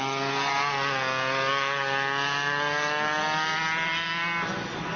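Racing kart engines running at high revs as the karts go by, the pitch sinking slowly, then breaking off near the end, over a steady lower engine hum.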